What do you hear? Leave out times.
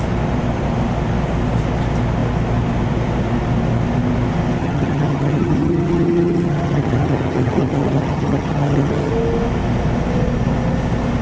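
Running sound of a JR 413 series electric train, heard from the KuMoHa 413 motor car: steady wheel-and-rail rumble with a loud air-conditioning hum, and traction motor whine that rises slowly in pitch as the train gathers speed.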